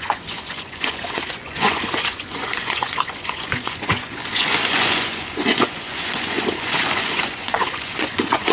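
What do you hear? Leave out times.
Bare hands digging and scooping through wet mud and muddy water while feeling for an eel in its hole.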